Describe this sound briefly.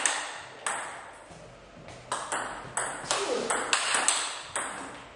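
Table tennis rally.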